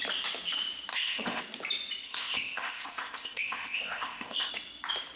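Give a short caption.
Table tennis rally.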